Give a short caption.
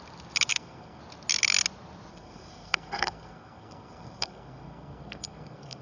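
Hard plastic Beyblade parts and launcher being handled and fitted together: scattered sharp clicks and scrapes.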